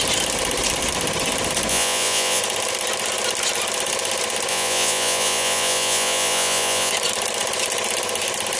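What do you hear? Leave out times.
Film projector running: a steady, fast mechanical clatter.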